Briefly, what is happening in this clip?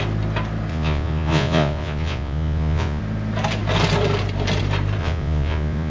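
Bobcat E32 compact excavator's diesel engine running steadily while its bucket pries at a stone retaining wall, with irregular knocks, cracks and scrapes of stone blocks breaking loose and tumbling.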